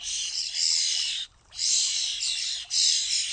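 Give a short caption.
Fledgling European starlings giving harsh, hissing begging calls, one run after another with short pauses.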